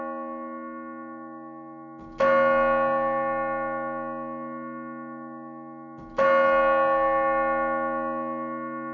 ratingen, kirche peter + paul, dicke märch - ratingen, kirche peter + paul, mittagsglocken
mittagsglocken
soundmap nrw:
social ambiences/ listen to the people - in & outdoor nearfield recordings